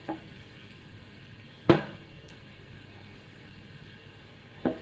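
Chopped garlic and grated ginger sizzling steadily in hot oil in a nonstick frying pan. A wooden spatula knocks sharply against the pan about two seconds in, the loudest sound, and again more lightly near the end.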